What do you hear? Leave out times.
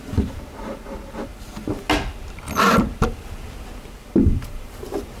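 Particleboard panels knocking and clattering as a middle divider is fitted into place.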